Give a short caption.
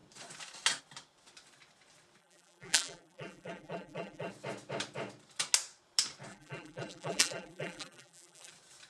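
Plastic clips of a Samsung NP550 laptop's case snapping loose as it is pried apart by hand, a dozen or so sharp clicks, the loudest sounds.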